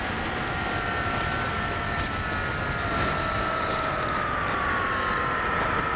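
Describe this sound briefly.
Wind rushing over a radio-controlled FPV model aircraft's onboard camera microphone, with the whine of its motor and propeller running underneath, the whine's pitch sliding slowly down.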